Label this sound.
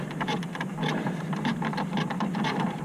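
ratchet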